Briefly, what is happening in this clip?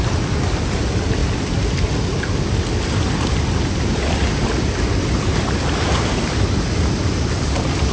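River waterfall: water rushing steadily over the falls, a constant even rush with a deep low rumble underneath.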